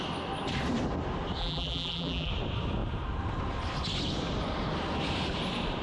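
Go-kart driven at racing speed, heard from on board: a steady rumble from the kart with a higher hiss that swells and fades several times as it takes the corners.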